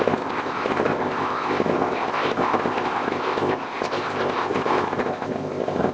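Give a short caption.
A passenger train of blue coaches passing close by at speed on the next track, heard from the door of another moving train.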